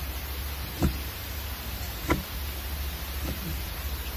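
Soft, regular clicks, one about every second and a quarter, over a low, steady hum.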